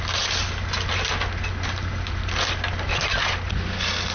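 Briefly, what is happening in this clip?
Transfer tape being pulled off a freshly applied vinyl decal, in several short crackling tears over a steady low hum.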